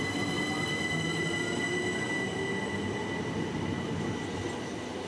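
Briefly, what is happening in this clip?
Southern Class 377 Electrostar electric multiple unit running close past the platform: steady wheel and rail noise with a motor whine rising in pitch as it gathers speed.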